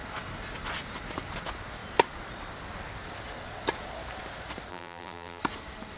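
Tennis ball struck by rackets in a rally: three sharp hits roughly one and a half to two seconds apart, the first of them about two seconds in and the loudest, with fainter knocks of the ball and shoes on the court in between.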